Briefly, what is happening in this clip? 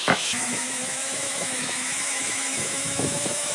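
Electric angle grinder with a sanding disc running while it sands wood: a steady motor whine over abrasive hiss, the pitch dipping and wavering as the disc is pressed and moved along the board.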